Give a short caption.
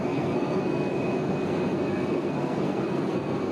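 ATR 72 turboprop engine and propeller droning steadily in cruise, heard from inside the passenger cabin, with a steady high whine over the low drone.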